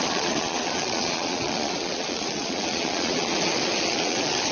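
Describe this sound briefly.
Sea surf breaking and washing up over a shell-gravel beach.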